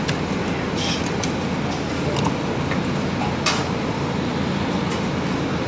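Car idling at a standstill with the driver's window down: a steady low engine and fan noise, with a few light clicks and rustles from items being handled.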